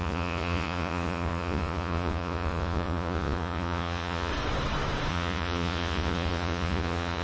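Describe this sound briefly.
A moving train.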